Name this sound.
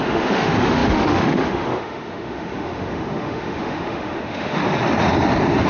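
ocean waves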